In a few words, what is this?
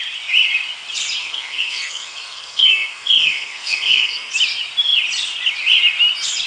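bird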